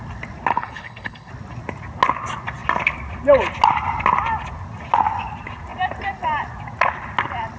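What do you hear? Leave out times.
Pickleball rally: paddles hitting the hollow plastic ball in a string of sharp pops, about nine at uneven spacing, the last two close together.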